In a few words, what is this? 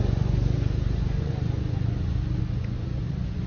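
vehicle engine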